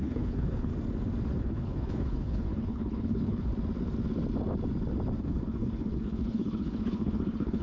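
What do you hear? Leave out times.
Motorcycle engine running steadily while the bike is under way, its pitch dipping and rising slightly a few times, over a low rumble.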